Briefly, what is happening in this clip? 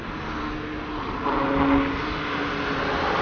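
Several cars passing one after another on a twisting stretch of race track, each engine note swelling, rising and falling in pitch as it goes by, with the next car already audible as the last fades.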